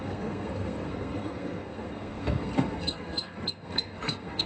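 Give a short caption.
Metalworking machine running in a workshop, cutting a steel pinion.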